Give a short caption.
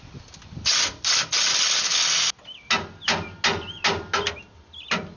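Cordless impact wrench running the nuts up on a truck's rear-axle leaf-spring U-bolts.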